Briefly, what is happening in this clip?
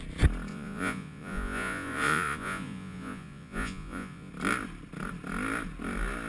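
2011 Yamaha YZ250F four-stroke single-cylinder dirt bike with an FMF PowerCore 4 exhaust being ridden, its engine revving up and dropping back again and again between throttle openings and shifts.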